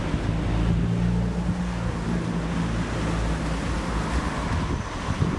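Road noise inside a moving car: a steady low engine hum under a continuous wash of tyre and wind noise.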